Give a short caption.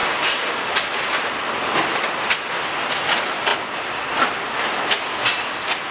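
Automatic carton packaging line running: a steady machine noise with frequent irregular clicks and knocks from the carton sealer and the roller conveyors as cartons pass through.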